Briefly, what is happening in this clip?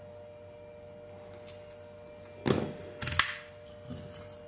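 Clicks and knocks of tools and parts being handled and set down on a workbench.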